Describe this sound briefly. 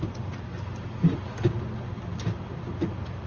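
Scattered clicks and knocks from hands working inside a vending machine's door while the bill validator is being refitted, over a steady low hum.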